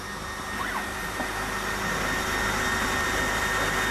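Air-assist pump of an Algo Laser Alpha 22W diode laser cutter blowing air through the laser head at full volume while it cuts plywood: a steady rushing hiss with a thin high whine, slowly growing louder.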